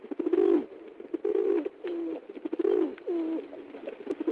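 Domestic pigeon cooing: a string of low coos in several short phrases, some ending in a falling note.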